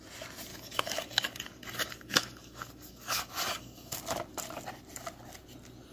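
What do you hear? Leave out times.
Coin packaging being handled.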